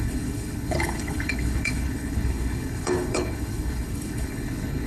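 Glass clinks from an Erlenmeyer flask of white precipitate slurry being stirred with a magnetic stir bar: a few light clicks, then a louder pair about three seconds in, over a low steady hum.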